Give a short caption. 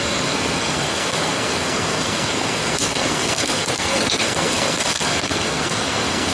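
Dry leaves and sticks crunching and snapping under the tyres of an electric EZGO TXT golf cart as it climbs over a log.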